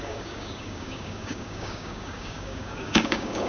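A knife cutting through an Adenium (desert rose) branch while pruning: a sharp snap about two and a half seconds in, then a second smaller click just after, the branch severed in a single stroke.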